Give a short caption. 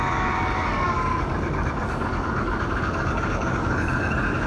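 An HO scale model locomotive's horn blowing a long blast, a short toot.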